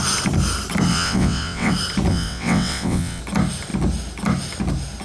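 Stuart beam model steam engine running slowly, giving a regular ticking beat: a sharp tick a little less than once a second with a softer tick between each pair.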